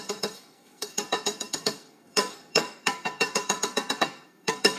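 A measuring cup rapped against a mixing bowl to knock out a heaped quarter cup of whipping cream. It makes rapid clinking taps, about six or seven a second, in several short runs, and each tap leaves a brief ringing tone.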